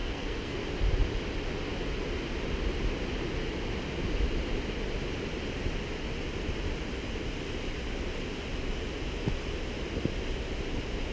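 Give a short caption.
Steady rushing of a waterfall: an even hiss of falling water, with a few soft low thumps of footsteps on the rocky path.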